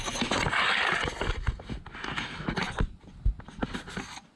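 Handling noise of a camera being moved and set in place: rubbing and scraping right at the microphone for the first second or so, then scattered clicks and knocks that die away near the end.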